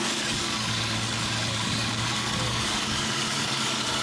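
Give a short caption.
The 1.5-litre V12 engine of a 1948 Ferrari 166 MM, freshly started and running at a steady idle.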